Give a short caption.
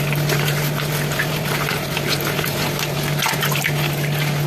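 Wet squelching and dripping as rubber-gloved hands stretch and knead hot, stringy caciocavallo cheese curd over a pot of hot water.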